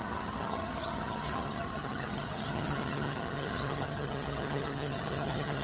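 Train rolling past behind a steam locomotive, its tender and wagon wheels rumbling on the track, with a few evenly spaced clacks from about three seconds in.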